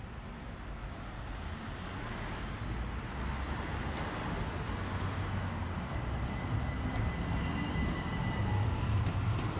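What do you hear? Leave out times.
A low-floor tram running past close by on its rails.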